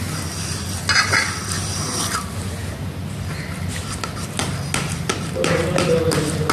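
A utensil cutting a set gram-flour (besan) slab in a steel plate: faint scraping about a second in, then a series of sharp light clicks against the steel, over a low steady hum.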